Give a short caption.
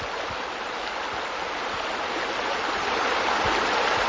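Steady sound of running, splashing water from a pool waterfall.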